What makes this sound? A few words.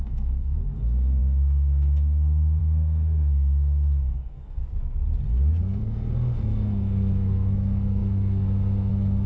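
car engine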